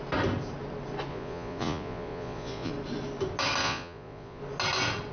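A hammer striking exhaust headers clamped in a vise, denting the tubes where they were hitting so they clear. It starts as a few separate metallic clanks with pauses between them, then near the end turns into a quick run of rapid blows, several a second.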